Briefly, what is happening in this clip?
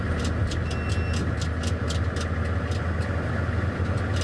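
A vehicle's engine running steadily as it drives over a rough, rubble-strewn road, heard from inside the vehicle, with scattered clicks and rattles.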